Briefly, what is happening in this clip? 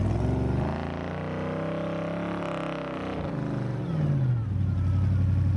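Off-road buggy engine revving hard under load on a steep sand climb, its pitch rising and falling several times as the throttle is worked, over a steadier low engine hum.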